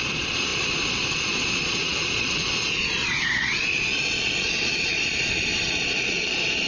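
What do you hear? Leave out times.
Brazing torch flame burning steadily as it heats copper refrigerant line joints for brazing: a continuous rushing hiss with a faint whistle.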